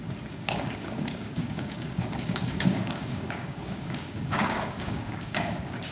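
Hooves of horses striking the arena footing as they trot and canter: a quick, uneven run of hoofbeats.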